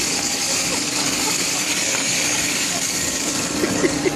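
Ice bucket challenge water pouring down from overhead, splashing over a seated man and onto a steel ship's deck. A steady low machinery hum runs underneath.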